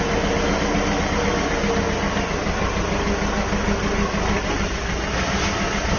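Small engine of a motorized farm carrier running steadily, with an even hum.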